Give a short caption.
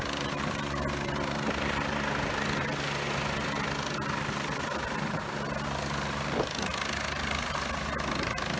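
Helicopter hovering close over a ship's deck, its rotor and engine running steadily: a continuous rush of rotor noise over a steady low hum.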